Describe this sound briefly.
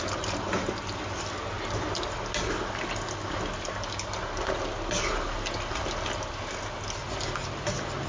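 Sauce with meat and vegetables simmering and bubbling in a wok-style pan, while a wooden spatula stirs and scrapes it, tapping the pan now and then.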